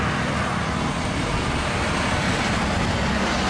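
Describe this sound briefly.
Jet airliners taking off, their turbofan engines at takeoff power.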